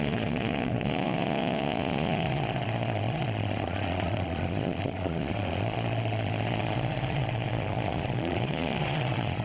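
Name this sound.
car engine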